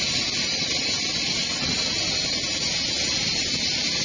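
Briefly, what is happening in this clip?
Multi-spindle CNC wood turning lathe running, its cutters shaving several spinning wood blanks at once: a loud, steady, high hiss of cutting with no let-up.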